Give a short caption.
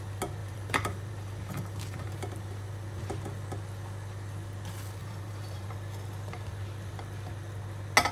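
Button mushrooms dropped one by one from a plate into a steel pot of water and squash chunks, making scattered small knocks and splashes.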